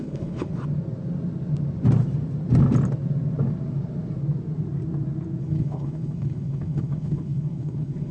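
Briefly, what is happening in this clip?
Steady engine and road noise heard inside a moving car's cabin.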